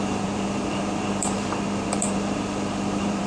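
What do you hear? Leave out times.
Computer mouse clicking a few times.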